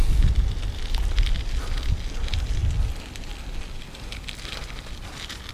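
Wind rumbling on the microphone of a camera riding on a bicycle, with faint crackles and ticks from the tyres on a wet, gritty road; the rumble eases about halfway through.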